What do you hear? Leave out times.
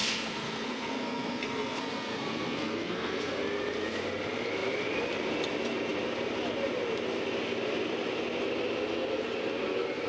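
New Flyer C40LF CNG city bus heard from inside the cabin: its Detroit Diesel Series 50G natural-gas engine and Allison B400R automatic transmission pull away.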